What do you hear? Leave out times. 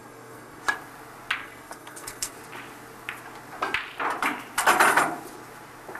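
Snooker balls clicking: a cue tip striking the cue ball and balls knocking against one another, a dozen or so sharp knocks spread unevenly.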